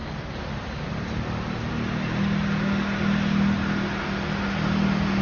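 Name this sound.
engine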